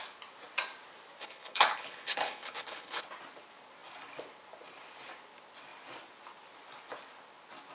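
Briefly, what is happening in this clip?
Hand tools working a small wooden carving: irregular short scrapes and clicks of a blade or abrasive on wood.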